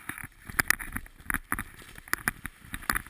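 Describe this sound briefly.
Riding fast down a packed snow slope: edges scraping and chattering over the snow, with wind rumbling on the microphone.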